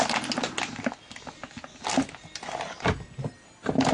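Plastic bag crinkling and rustling as it is pressed down into a cardboard box, the crinkles thinning after the first second into a few separate light taps.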